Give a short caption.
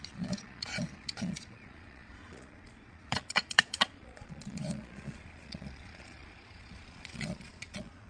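Thick wheat dalia bubbling in a pot.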